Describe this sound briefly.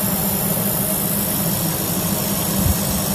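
Automatic laser welding machine running while its head welds a seam in galvanized sheet: a steady machine hum with a constant high hiss.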